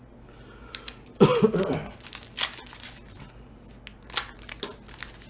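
Foil wrapper of a trading-card pack being torn open and crinkled: a run of short, sharp crackles and rustles.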